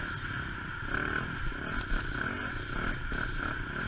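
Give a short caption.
Dirt bike engine running under way on a rough trail, with frequent short knocks from the bike jolting over the ground.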